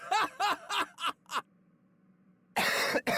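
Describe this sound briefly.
A man laughing: a quick run of about six pitched 'ha' bursts.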